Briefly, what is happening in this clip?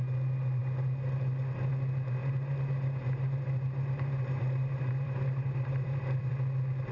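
Towboat engine running at a steady speed, a constant low drone that does not change, with the wash of the wake under it.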